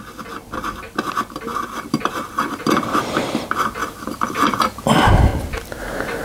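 Small brass fitting being unscrewed by hand from the top of a copper model steam engine boiler: light metallic clicking and scraping of the threads and fingers on the metal. One dull thump about five seconds in.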